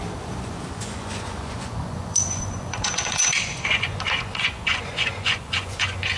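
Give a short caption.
Hand socket ratchet clicking in quick runs while main bearing cap bolts on a 383 Mopar big-block are run down to snug, with metal clinks of the caps and tools between the runs.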